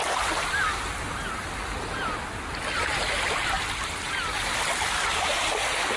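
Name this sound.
ocean waves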